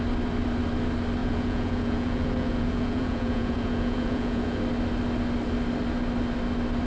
Austin, Crow Ln., Building air-conditioner
USA, Texas, Austin, Building air conditioner, Night, Binaural